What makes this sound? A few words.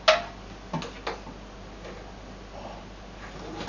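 plastic utensils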